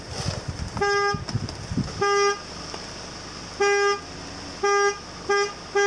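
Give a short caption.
Jeep's horn tooted in many short beeps, some single and some in quick runs of several, with pauses between: a driver honking to move cattle blocking the road.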